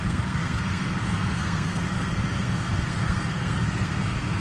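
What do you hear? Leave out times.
Vehicle engine idling.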